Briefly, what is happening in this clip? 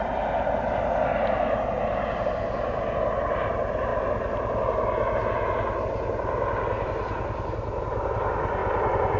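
Boeing Chinook tandem-rotor helicopter flying past, its twin rotors beating in a rapid, steady chop over engine rumble.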